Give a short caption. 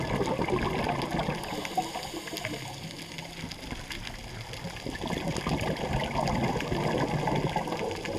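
Scuba diver breathing through a regulator underwater.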